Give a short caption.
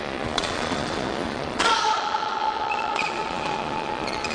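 Badminton rally in a large hall.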